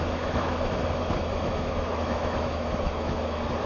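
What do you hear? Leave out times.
Motorcycle riding at a steady speed: the engine's steady drone and wind rush on the bike-mounted microphone.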